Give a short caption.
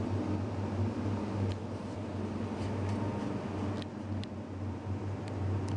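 A steady low mechanical hum.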